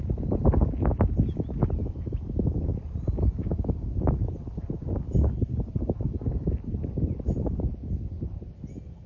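Wind buffeting the phone's microphone: an uneven low rumble with irregular gusty jolts.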